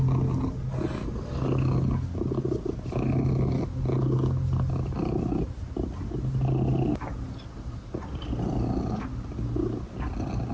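Long-haired domestic cat purring while being stroked: a soft, low purr that swells and fades with each breath, about once every second and a half.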